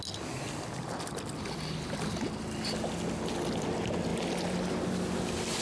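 Boat motor running, a steady drone that grows slowly louder, with wind on the microphone and a few short knocks of gear in the boat near the end.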